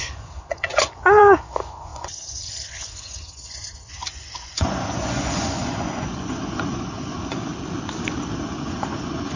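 Small gas canister camping stove burning: a steady burner noise that starts abruptly about four and a half seconds in, with a sharp click at its onset.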